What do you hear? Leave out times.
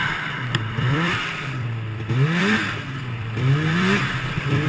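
1996 Yamaha V-Max 600 snowmobile's two-stroke engine revving up and easing off again and again as the sled runs over snow.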